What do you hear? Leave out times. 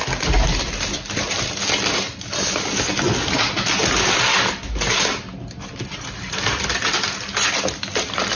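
Aluminium foil crinkling as it is unwrapped from a sandwich by hand, in several bursts with brief pauses.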